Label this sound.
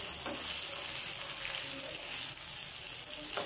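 frying oil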